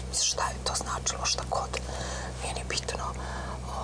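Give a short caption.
Two women whispering to each other in hushed, hissy bursts, over a steady low electrical hum.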